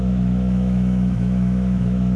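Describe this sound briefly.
M-Sport Ford Puma Rally1 car's 1.6-litre turbocharged four-cylinder engine idling steadily at a constant pitch.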